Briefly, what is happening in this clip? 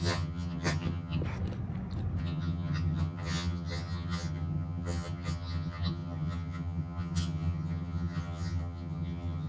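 Close-up eating sounds: a person chewing mouthfuls of mapo tofu and rice, with a wooden spoon clicking and scraping against the bowl.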